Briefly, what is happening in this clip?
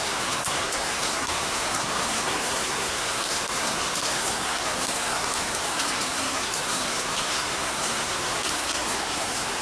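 Steady rain: an even hiss with many small, sharp drop ticks scattered through it.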